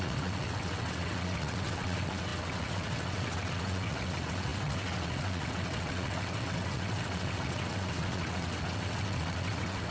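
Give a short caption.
Large antique tractor engine running steadily after a cold start, a deep even drone with no change in speed.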